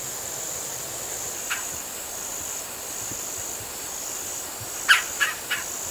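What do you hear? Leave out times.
Insects calling in a steady, pulsing high trill.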